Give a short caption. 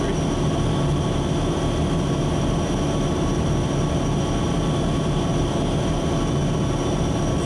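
Inside a 2003 New Flyer DE40LF diesel-electric hybrid bus (Cummins ISB diesel with Allison EP40 hybrid drive) on the move: a steady drone with road noise and a constant high whine, and a few brief rattles.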